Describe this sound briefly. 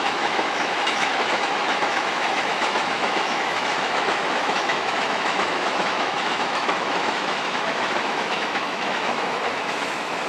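E257 series Odoriko electric train pulling out, its wheels clattering over rail joints and points.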